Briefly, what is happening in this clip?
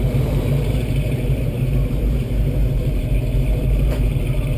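Turbocharged 2007 Ford Mustang's 4.0-litre V6 idling steadily with a low rumble while the car stands still.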